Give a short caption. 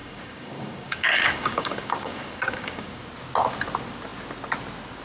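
Typing on a computer keyboard.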